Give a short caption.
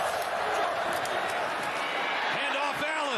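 Loud stadium crowd noise on a football TV broadcast.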